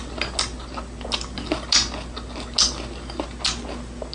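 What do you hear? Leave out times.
Chewing and mouth sounds of someone eating fried beef and rice.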